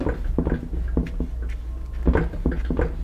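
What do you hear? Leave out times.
A paintbrush pressed and dabbed against paper, giving scattered light taps and scrapes, over a steady low hum.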